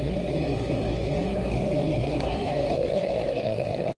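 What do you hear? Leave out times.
Two-stroke chainsaw run high in a tree.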